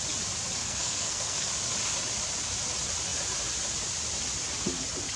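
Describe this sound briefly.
Steady hissing from marinated mice grilling over embers, with a few faint crackles from the fire.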